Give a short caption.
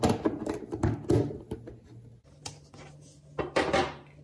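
Kitchen handling sounds.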